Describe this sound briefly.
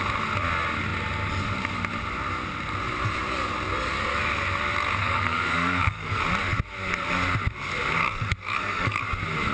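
Motocross bike engine revving up and falling off over and over as it is ridden hard around a dirt track.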